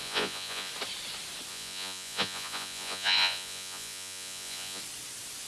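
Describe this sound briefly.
Bedclothes rustling and a few soft knocks as a man shifts about in bed and settles onto the pillow.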